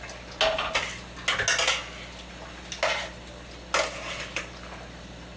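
Metal kitchen tongs clinking against a stainless steel pan while lifting pasta: a handful of light, separate clicks spread over about five seconds.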